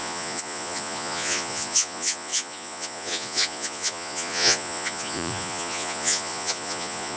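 People eating fish with their fingers: quick wet chewing and lip-smacking clicks, over a steady high-pitched insect drone.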